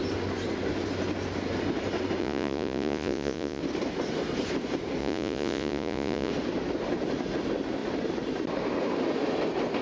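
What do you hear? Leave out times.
CSX freight train passing close by.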